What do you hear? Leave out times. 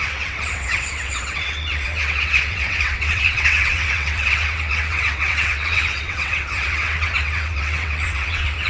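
A large flock of birds calling all together overhead, a steady dense mass of many overlapping calls with no single voice standing out.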